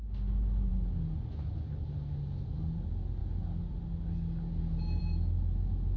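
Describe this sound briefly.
Double-decker bus engine running steadily, heard from on board.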